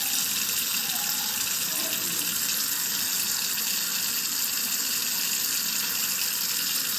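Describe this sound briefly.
Kitchen mixer tap running steadily into a sink.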